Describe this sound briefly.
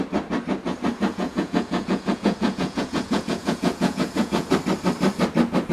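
Steam locomotive working a train.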